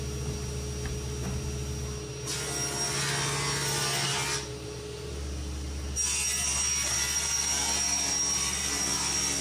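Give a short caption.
Plywood cabinet panels being handled and shifted, with a few sharp wooden knocks, over a steady machine hum and a hiss that comes and goes.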